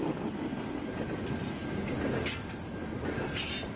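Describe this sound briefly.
Double-stack intermodal well cars rolling past: a steady rumble of steel wheels on rail, with a thin high whine and a few sharp clacks over rail joints.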